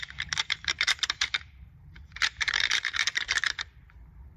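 Knight & Hale Pack Rack plastic deer-rattling device, its two ridged sections clashed and ground together by hand in quick runs of sharp clicks that imitate the clatter of buck antlers. Two rattling sequences of about a second and a half each with a short pause between, and a third beginning near the end.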